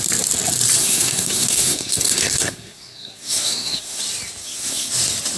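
Crackling and hissing with many sharp clicks from a wood cooking fire for about three seconds, then, after a sudden drop, quieter outdoor background with birds chirping.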